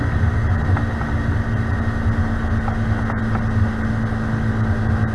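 Bass boat's outboard motor running steadily with a low drone while the boat cruises, mixed with the rush of wind and water.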